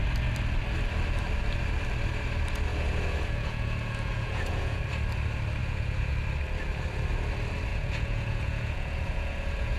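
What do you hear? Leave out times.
Dual-sport motorcycle engine running under way, heard from the rider's seat with wind rushing over the microphone.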